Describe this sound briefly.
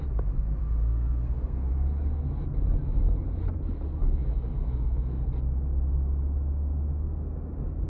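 A car driving, heard from inside the cabin: a steady low engine drone that shifts in pitch a few times as the car speeds up and slows, under a constant hiss of tyre and road noise.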